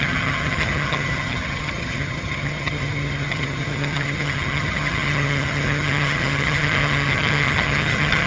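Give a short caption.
Sport ATV engine running under way on a dirt trail, with wind rushing over the microphone.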